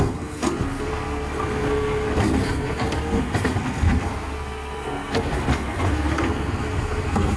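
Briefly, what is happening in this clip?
Garbage truck engine running.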